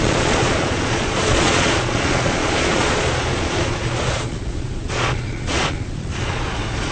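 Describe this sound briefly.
Fragile cornstarch chunks being crushed and rubbed.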